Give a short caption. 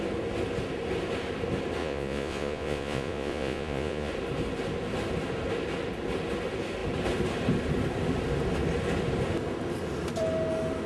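New York City subway car.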